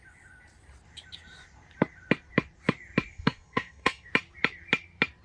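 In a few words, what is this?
chopping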